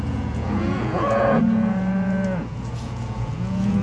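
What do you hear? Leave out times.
Several beef cows mooing, one long call overlapping the next with hardly a break.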